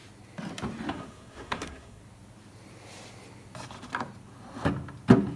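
Hard plastic clicks and knocks: a Makita MakPac case's latches and lid being opened, then a Makita XGT 40V battery clacking against the plastic holder in the lid as it is handled in its slot. A few clicks come a second or two in, and a quick run of louder, sharper clacks comes near the end.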